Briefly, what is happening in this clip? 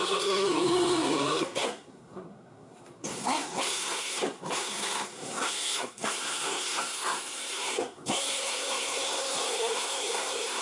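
Pneumatic sander whining steadily as it sands rusty engine-bay sheet metal.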